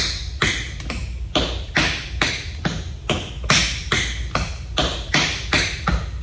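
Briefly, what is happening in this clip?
Tap shoes striking a wooden floor in repeated paradiddle steps.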